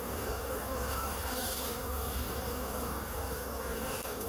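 Honeybees from an opened hive humming steadily, the colony covering a brood frame held up in the open.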